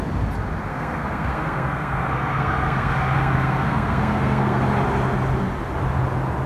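A vehicle engine running at a steady low hum, over even outdoor noise.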